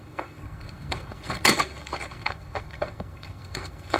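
Softball bat striking pitched balls on slap hits: two sharp cracks about two and a half seconds apart, with fainter clicks and scuffs between.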